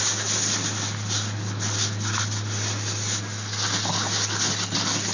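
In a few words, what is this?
footsteps in snow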